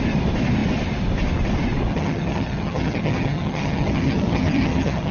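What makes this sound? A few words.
train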